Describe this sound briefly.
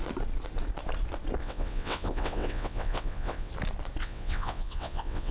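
Close-miked eating of frozen ice cream: steady crunching and chewing with many sharp crackles.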